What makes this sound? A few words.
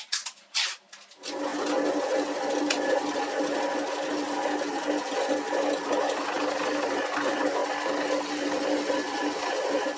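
drill press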